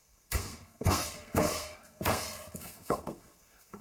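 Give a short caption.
Long knife cutting and chopping through a singed dog carcass, meat and bone, on a hard board: scattered knocks and thuds.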